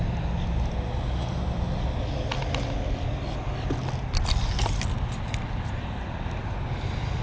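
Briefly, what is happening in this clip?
Steady low rumble of road traffic.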